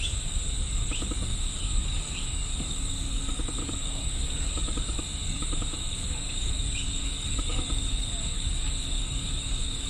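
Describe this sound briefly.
Outdoor garden ambience.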